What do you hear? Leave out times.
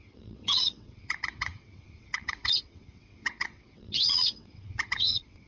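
Bird-lure recording of rail calls, sintar crake mixed with moorhen-type calls.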